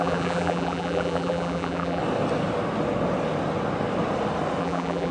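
Steady drone of a ship's engine, mixed with wind and water noise.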